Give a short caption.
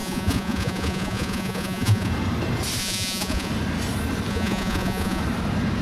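BNSF double-stack intermodal freight cars rolling past: a steady rumble of steel wheels on rail with scattered clicks from the trucks.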